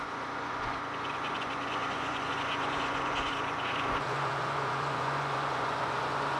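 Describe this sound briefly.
Detroit Diesel engine running steadily, driving the sawmill's large circular saw blade through belts.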